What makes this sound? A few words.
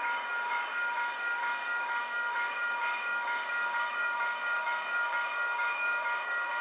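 crossing bell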